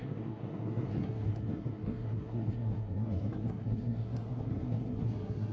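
Steady low rumble of road and tyre noise heard inside a moving car's cabin.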